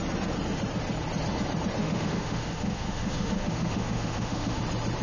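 Toyota Kijang Super's carbureted four-cylinder petrol engine idling with an uneven, limping beat. The mechanic puts the rough idle down to cylinder 4 not firing, its spark plug wet, and to false air leaking in through the vacuum lines.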